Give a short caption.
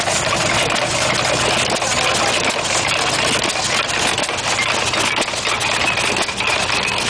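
Ottawa drag saw at work: its hit-and-miss engine runs with a steady run of knocks while the long crosscut blade drags back and forth through a log.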